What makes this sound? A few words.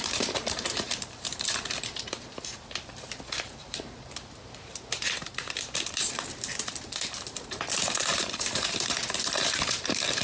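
foil wrapper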